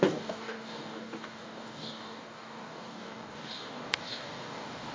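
Handling noise: one sharp knock about a third of a second in, then a few light clicks and taps as the boxed processor and camera are moved. A faint steady hum sits underneath for the first half.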